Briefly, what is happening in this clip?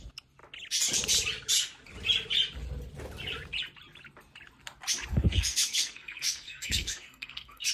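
A group of budgerigars chattering and warbling together in bouts, with quick high chirps and squawks overlapping.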